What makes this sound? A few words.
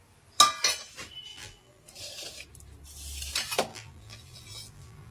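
dishes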